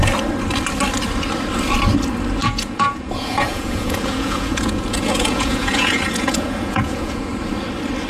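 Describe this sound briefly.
Metal knocks and clicks as pieces of old iron fencing are handled on a neodymium fishing magnet.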